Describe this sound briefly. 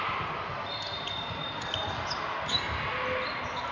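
Ball game on an indoor court: a ball bouncing on the floor and short high shoe squeaks over steady hall noise.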